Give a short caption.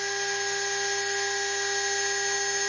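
2.2 kW Chinese water-cooled spindle motor running at full speed, 24,000 rpm on a 400 Hz inverter drive, with a steady whine.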